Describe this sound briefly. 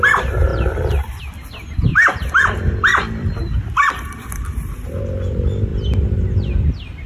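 Wolf dogs giving short, high whining yips in clusters.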